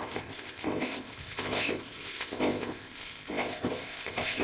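A metal spatula stirring and scraping flattened rice (poha) in a metal kadai, in repeated strokes about twice a second, with sizzling underneath as the pan sits on a low gas flame.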